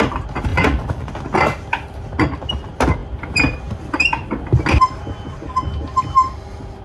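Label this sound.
seat creaks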